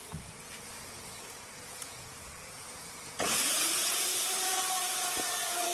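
Handheld electric router switching on suddenly about halfway through and running loud and steady, cutting a groove into a wooden log.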